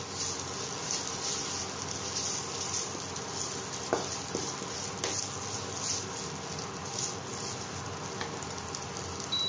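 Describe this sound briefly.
Khua kling curry paste sizzling in hot oil in a wok while it is stirred, with scattered scrapes and clinks of the utensil against the pan.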